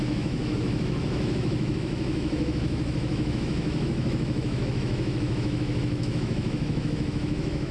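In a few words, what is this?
boat engine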